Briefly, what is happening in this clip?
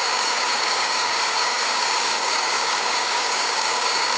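Hot-air popcorn popper roasting coffee beans.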